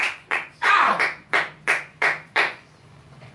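A man clapping his hands, a run of about nine sharp claps that slows and stops about two and a half seconds in, leaving only low room noise.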